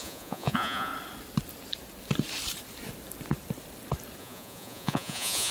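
Footsteps of someone walking on thin snow through forest undergrowth: a sharp crunch or crack roughly every second, at an uneven pace.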